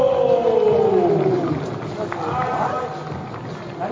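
A voice holding one long drawn-out note that slides slowly down in pitch and ends about one and a half seconds in, followed by fainter voices.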